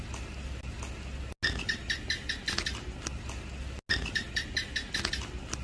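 House gecko calling: quick runs of sharp clicky chirps, about five a second, in three bouts.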